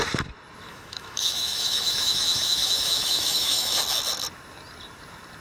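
A knock right at the start, then a fishing reel whirring steadily for about three seconds before stopping.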